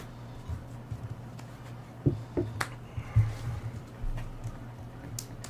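Playing cards being handled and laid down on a cloth playmat: a few scattered light clicks and taps, over a steady low hum.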